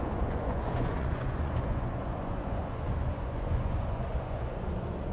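Wind noise on the microphone and tyre rumble from a mountain bike rolling across grass.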